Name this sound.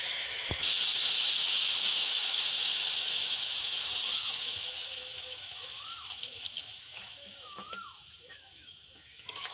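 sizzling pan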